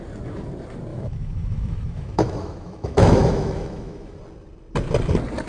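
Skateboard wheels rolling on a tiled floor and building up speed, then a sharp pop about two seconds in. The board lands on a low metal flat bar with a loud clack and slides along it, fading out, and near the end it clatters on the tiles in a burst of clacks as the skater comes off.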